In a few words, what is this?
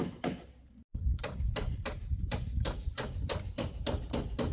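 tool blows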